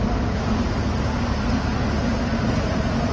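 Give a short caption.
Steady low mechanical hum with a constant rushing noise, unchanging throughout.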